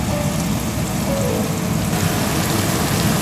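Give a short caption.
Onion-and-spice masala and taro pieces frying in a nonstick pan.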